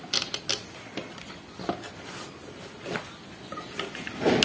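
Light, scattered clicks and rustles of hands handling electrical wire and small parts while wiring up a switch, with a slightly louder click a little before the end.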